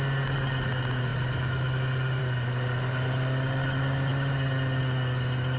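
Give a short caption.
Go-kart engine heard from on board, running steadily under load.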